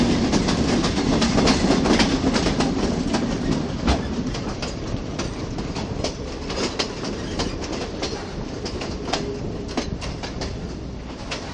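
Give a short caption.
Passenger train running on the rails, with a dense rumble and sharp wheel clicks over rail joints that grow quieter and sparser as it slows into a station.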